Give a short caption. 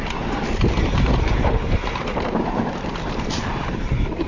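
Mountain bike rolling down a dusty dirt singletrack: tyre rumble over the ground, the bike rattling, and wind buffeting the camera's microphone.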